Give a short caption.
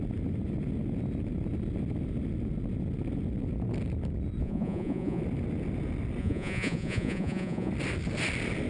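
Freefall wind rushing over an action camera's microphone: a loud, steady low rumble.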